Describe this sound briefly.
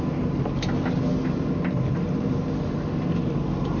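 JCB backhoe loader's diesel engine running steadily under load as the backhoe digs, heard from inside the cab, with scattered knocks from the arm and bucket.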